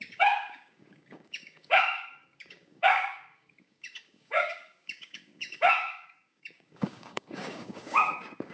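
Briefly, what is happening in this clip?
A pair of cockatiels calling while mating.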